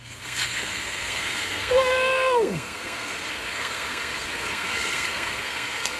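Ground fountain firework (Monkey Mania Bouncy Beans) flaring back up just after the start and spraying sparks with a steady hiss. About one and a half seconds in, a man calls out a drawn-out 'whoa' whose pitch drops at the end.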